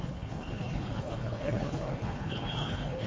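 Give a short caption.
Outdoor street ambience.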